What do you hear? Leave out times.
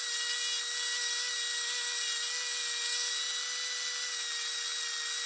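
Handheld rotary carving tool fitted with a fine diamond burr, running at steady speed with a high, even whine as it smooths the wood of a pine knot.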